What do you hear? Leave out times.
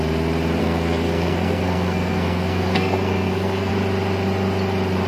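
Suzuki Jimny's engine running steadily under load as it drives a power take-off winch that drags a huge tree log toward the vehicle.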